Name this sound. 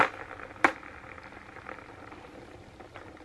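skateboard wheel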